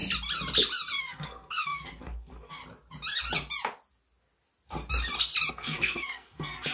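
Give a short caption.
A dog chewing a squeaky toy, setting off rapid, irregular high squeaks over and over.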